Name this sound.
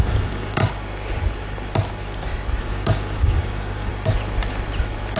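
tree strikes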